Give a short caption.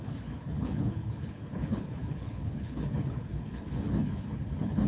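Cabin of a 71-932 Nevsky tram in motion: a steady low rumble of the wheels running on the rails, with a few sharp clicks from the track.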